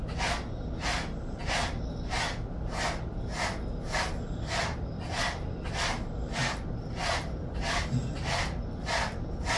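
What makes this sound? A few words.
dog brushing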